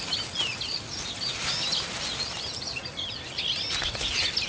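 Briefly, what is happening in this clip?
Small songbirds chirping and twittering in short, quick calls.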